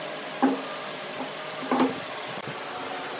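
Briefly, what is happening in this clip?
A long metal straightedge being shifted on a wooden slab.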